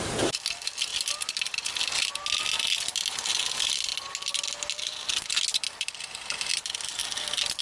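Irregular clicks and rattles of plastic connectors, cables and a plastic bracket being handled and unplugged from a TV's main circuit board.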